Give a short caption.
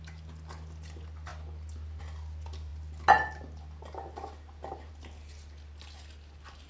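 German Shepherd–Chow Chow mix dog eating raw meat from a glass bowl: wet chewing, licking and crunching in short irregular clicks.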